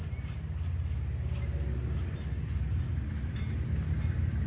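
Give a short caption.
Diesel locomotive hauling a passenger train, its engine rumble growing steadily louder as the train approaches and comes close.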